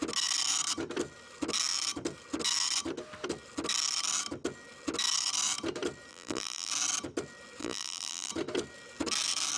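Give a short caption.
Dot-matrix printer printing line after line.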